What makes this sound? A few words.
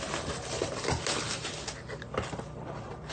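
card packaging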